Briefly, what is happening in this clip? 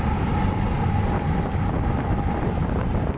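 Wind buffeting the phone's microphone inside a car moving at freeway speed, over the steady rumble of road and engine noise. A thin, steady tone runs under it throughout.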